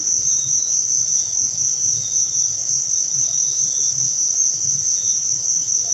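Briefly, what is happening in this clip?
Crickets trilling in a steady, continuous high-pitched chorus.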